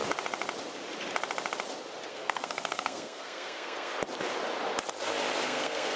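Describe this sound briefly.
Massed automatic fire from many machine guns on a firing line: continuous, overlapping bursts.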